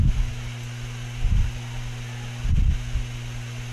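Steady low electrical hum in the recording, broken by three short, dull low thumps about a second and a quarter apart.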